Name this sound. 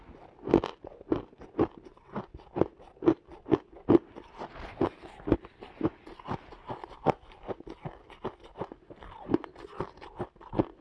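ice chewing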